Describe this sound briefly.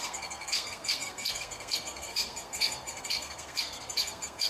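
Great spotted woodpecker nestlings begging from inside the nest hole.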